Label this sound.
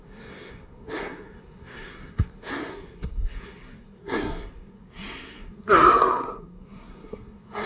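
breathing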